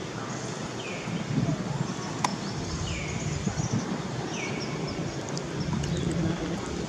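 Outdoor ambience with three short, high-pitched calls that each fall in pitch, spaced about one and a half to two seconds apart. A single sharp click comes about two and a half seconds in.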